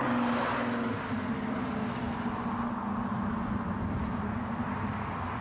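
1966 Chevy II Nova pro street car's engine running as the car drives by and pulls away. A steady engine note gives way after about a second and a half to a choppy low exhaust rumble.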